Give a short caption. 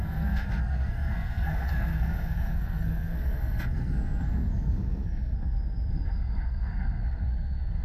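Racing semi truck's diesel engine running hard, heard from a camera on the cab: a heavy, steady rumble with a high turbo whistle that climbs in pitch under throttle and falls away when the driver lifts, rising and falling several times around the laps.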